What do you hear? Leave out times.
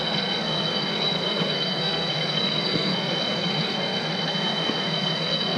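Steady rush of a shallow, rocky rainforest stream, with a constant high-pitched insect drone over it.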